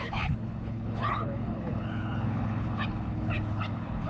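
A steady low engine hum, with a person's voice calling out briefly twice over it.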